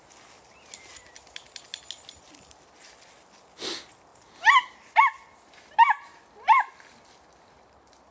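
Small dog barking four times in quick succession, with short, high-pitched yaps about half a second apart in the second half.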